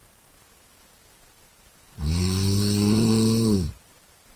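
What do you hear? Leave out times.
A person snoring.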